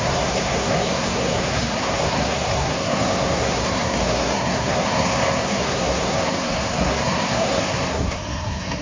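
Water gushing from a fire hydrant knocked off by a vehicle: a loud, steady rush of spray and splashing water. About eight seconds in it drops to a quieter, more distant rush.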